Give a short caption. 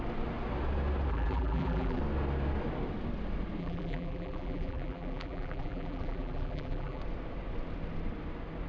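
Dennis Dart SLF bus heard from inside the saloon.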